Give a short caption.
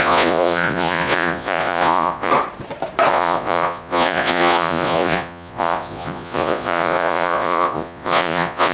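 Plastic sport-stacking cups clattering in quick runs of clicks and knocks as they are stacked up and brought down through a timed cycle sequence.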